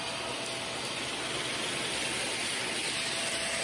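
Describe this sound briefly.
Shark vacuum cleaner running on carpet through its hose and wand, its airflow rising and falling as the wand sweeps.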